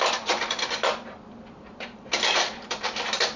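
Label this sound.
spoon and jar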